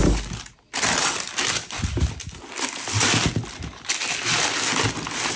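Tissue paper crinkling and a cardboard shoebox rustling as leather combat boots are lifted out and handled, in irregular bursts. A soft thump at the very start is the loudest moment.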